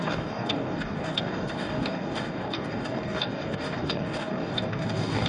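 Semi-truck cab at highway speed: steady engine drone and road noise. A light, regular ticking runs on top, about three ticks a second.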